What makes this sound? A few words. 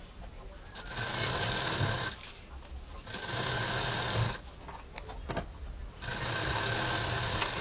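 sewing machine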